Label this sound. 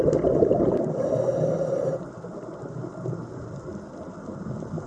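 scuba bubbles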